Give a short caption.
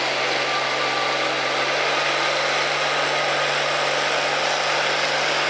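International Harvester farm tractor's turbocharged diesel engine running hard under full load while pulling a weight-transfer sled, a loud steady din.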